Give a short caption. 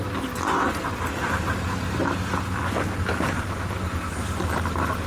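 Jeep Wrangler's engine running at low revs as it crawls over rock, a steady low drone that slowly grows louder as it comes closer.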